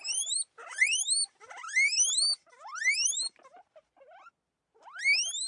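Rat squeaking: five squeaks, each rising steeply in pitch over half a second to a second, with a few faint short squeaks in a gap between the fourth and fifth.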